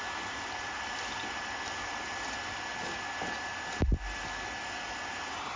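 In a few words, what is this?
hair dryer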